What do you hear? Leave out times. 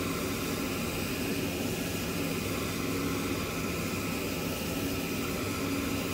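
Shoe finishing machine running steadily, a motor hum with a whirring wheel, as a boot's rubber sole edge is held against the spinning wheel.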